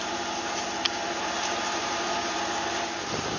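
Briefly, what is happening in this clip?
A sailing yacht's inboard engine running steadily under way, a constant hum.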